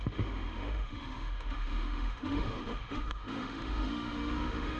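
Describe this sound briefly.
Off-road motorcycle engine revving up and falling back over and over as the throttle is opened and closed, over a heavy low rumble.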